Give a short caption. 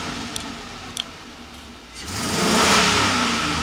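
2003 Chevrolet Silverado's 6.0-litre LQ4 Vortec V8 free-revving with the truck standing still.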